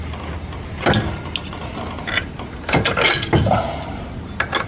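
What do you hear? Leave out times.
Hand ratchet clicking in short runs as bolts are turned, among sharp metal clinks and knocks of tool and hardware.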